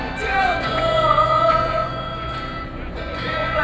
Ketagalan Boulevard, Zhongzheng District - Protest
Self-Help Association of speech, Sony PCM D50 + Soundman OKM II
Taipei City, Taiwan, August 2013